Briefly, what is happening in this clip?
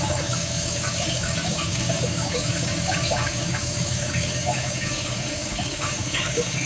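Aquatec 8800 diaphragm booster pump running steadily, with a low hum and the hiss of water pushing through a reverse-osmosis/deionization filter unit. A few faint clicks come from a small screwdriver turning the pump's pressure adjustment down.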